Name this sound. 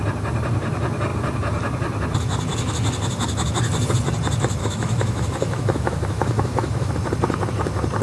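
dog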